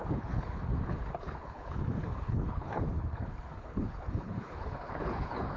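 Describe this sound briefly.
Sea water lapping and slapping against the hull of a small drifting boat, in uneven swells, with wind buffeting the microphone and a few small knocks.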